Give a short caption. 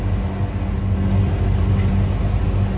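Steady low mechanical hum with a background hiss.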